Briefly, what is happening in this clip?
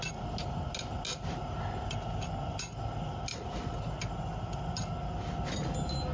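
Irregular sharp metallic clinks and knocks of hand tools and a steel bar against a bare Toyota engine block and crankshaft, over a steady hum.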